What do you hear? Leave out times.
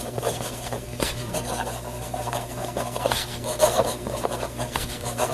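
Fountain pen's flexible italic nib scratching across paper in a run of short, faint, irregular strokes as a sentence is written by hand.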